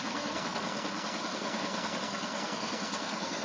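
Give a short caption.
Single-cylinder diesel engine of a two-wheel power tiller running steadily with a fast chugging beat, hitched to a fully loaded paddy trolley stuck in mud.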